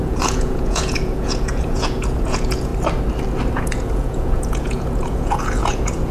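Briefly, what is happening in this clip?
Close-miked chewing of steak and asparagus, with many short wet mouth clicks and smacks throughout and a few sharper clicks, over a faint steady hum.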